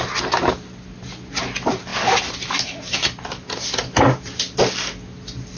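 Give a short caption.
Paper pages of a colouring book rustling as it is leafed through and handled.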